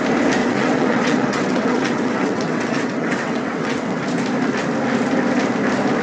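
An old water mill's water-powered drive running: a steady rushing, rumbling noise of water and turning machinery, with light irregular clicks throughout.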